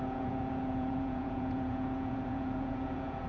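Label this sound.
machine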